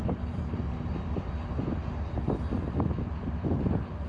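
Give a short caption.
A steady low machine drone, like a running engine, with scattered knocks and handling noises.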